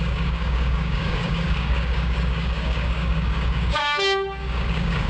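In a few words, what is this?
diesel locomotive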